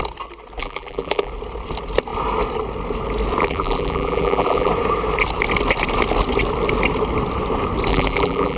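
Mountain bike riding fast down a dirt forest trail: tyres rolling over the ground, with scattered clicks and rattles from the bike. The rolling noise grows louder about two seconds in.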